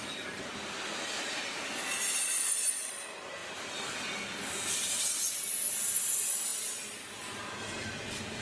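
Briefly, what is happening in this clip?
Double-stack container well cars of a fast freight train rolling past close by: a steady loud rumble and rattle of steel wheels on rail, with brief high-pitched wheel squeals several times.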